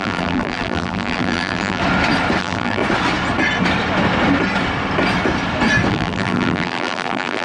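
Pakistan Railways passenger coaches rolling past, their wheels clacking over rail joints and points in quick, irregular knocks over a steady rolling rumble. Near the end the deep part of the rumble drops away.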